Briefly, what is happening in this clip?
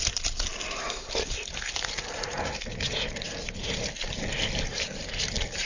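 Close-miked hand sounds of fingers squeezing and working a small yellow squishy object: dense, fast, wet-sounding crackling and clicking.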